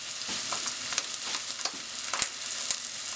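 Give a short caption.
Meat frying in oil in a nonstick frying pan: a steady sizzling hiss with many small crackling pops. Wooden chopsticks knock against the pan now and then.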